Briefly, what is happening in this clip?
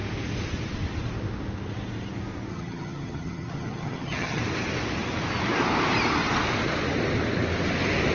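Sea waves breaking and washing up on a beach.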